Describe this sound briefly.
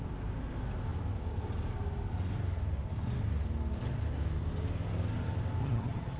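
Road traffic passing close by, with a steady low rumble of vehicle engines.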